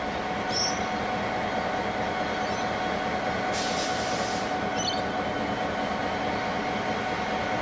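Diesel-electric freight locomotives idling in a steady drone with a constant whine, the G-class and S-class units of a paper train nearest. A brief hiss about three and a half seconds in, and a few short high chirps now and then.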